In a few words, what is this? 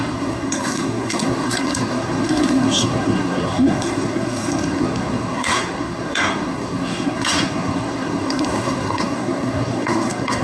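dishes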